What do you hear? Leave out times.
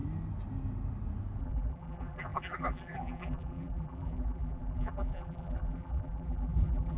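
Steady low engine and road rumble inside the cabin of a moving car.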